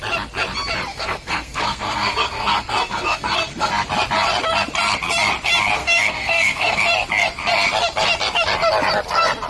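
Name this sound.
birds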